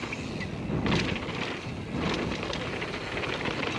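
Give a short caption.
Mountain bike descending a dirt trail: steady tyre noise on loose dirt, with frequent knocks and rattles from the bike over bumps.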